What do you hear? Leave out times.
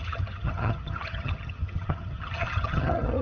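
Shallow seawater sloshing and lapping around a wading angler's legs, with wind buffeting the microphone in uneven low thumps.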